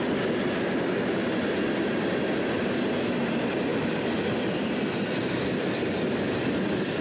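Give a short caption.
Freight train cars rolling past close by: steady, loud rumble and clatter of steel wheels on rail joints.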